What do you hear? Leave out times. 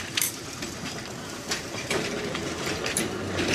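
Narrow-gauge electric tram running, a steady rumble with several sharp irregular clicks and knocks as its trolley pole passes under a junction in the overhead wire.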